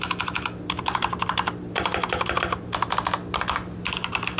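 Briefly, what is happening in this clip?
Typing on a Redragon K617 Fizz, a 60% mechanical keyboard with an all-plastic case and Outemu switches: rapid keystroke clicks in bursts separated by short pauses.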